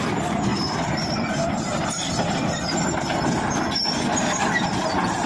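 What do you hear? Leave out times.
Tracked excavator running as it is driven off a trailer truck, its engine, tracks and machinery clattering and squealing.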